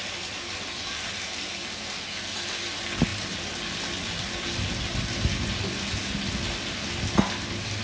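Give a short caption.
Potato chunks sautéing in oil in an aluminium kadai with a steady sizzle. A steel spatula scrapes and knocks against the pan now and then as they are stirred.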